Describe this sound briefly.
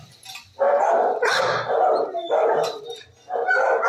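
Dogs barking in shelter kennels, in rapid, repeated runs of barks.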